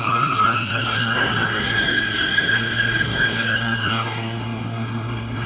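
A machine's high whine climbs slowly in pitch, holds steady for a couple of seconds, then falls away about three-quarters of the way through, over a steady low hum.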